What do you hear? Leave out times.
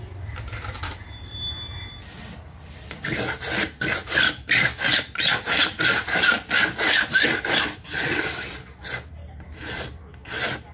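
Cloth pad scrubbing the bare glass of an LCD TV panel in quick back-and-forth strokes, clearing the leftover adhesive of the old polarizer film.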